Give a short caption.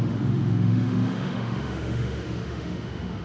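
City street traffic: cars and buses driving past.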